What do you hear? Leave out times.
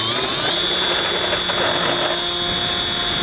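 Electric motor and propeller of a Bixler foam RC plane whining at high throttle during takeoff and climb.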